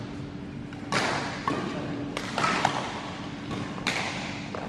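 Badminton rackets striking the shuttlecock in a rally: about six sharp hits spaced half a second to a second apart, with a couple of short squeaks from court shoes on the floor.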